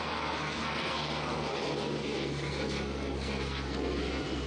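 A C-130 Hercules' four turboprop engines and propellers making a steady low drone as the aircraft flies past low, getting a little louder as it nears.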